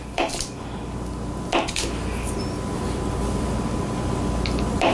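Kitchen knife slicing through a block of butter, its blade knocking sharply against the wooden butcher-block board a few times, over a low steady hum.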